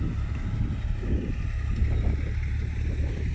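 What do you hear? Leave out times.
IMT 542 tractor's diesel engine running steadily.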